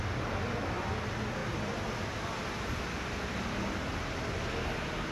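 Steady rain falling, an even hiss, with a low rumble underneath.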